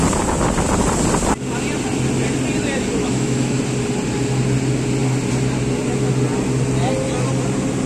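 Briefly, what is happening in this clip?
Motorboat under way at speed: wind buffeting the microphone and water rushing past the hull over the engine.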